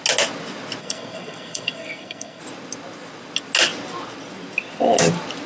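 Small screwdriver and screws clicking against an iBook G4's metal top shield as it is screwed down: a quick double click near the start, a sharp click about three and a half seconds in, then a duller knock and a last click near the end.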